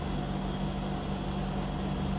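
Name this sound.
hum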